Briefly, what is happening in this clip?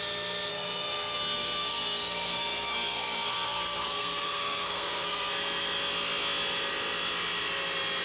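Delta 36-725 table saw with a thin-kerf blade, its motor running at a steady whine while the blade cuts lengthwise through a 4x4 fed slowly. The motor holds its speed under this slow feed.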